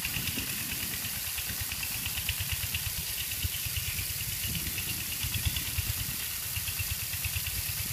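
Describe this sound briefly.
Diesel engine of a ploughing tractor running steadily and faintly at a distance, with an even low chugging.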